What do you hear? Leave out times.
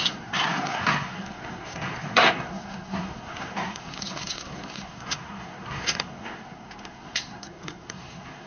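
Smartphone display module being pried off its frame with a metal pry tool while the phone is warm: irregular clicks and short scrapes of the tool and plastic parts, with a few sharper snaps.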